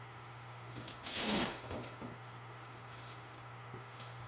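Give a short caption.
Thin scrap wood panels being broken up, cracking and splintering in a series of sudden loud breaks.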